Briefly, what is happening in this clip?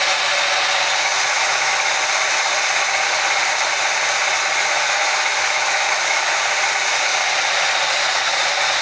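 Sawmill band saw running and cutting lengthwise through a large log.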